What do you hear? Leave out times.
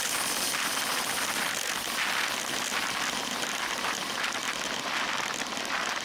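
Rushing wind and road noise picked up by a camera mounted on a moving bicycle, a steady hiss with frequent crackles from wind and vibration on the microphone.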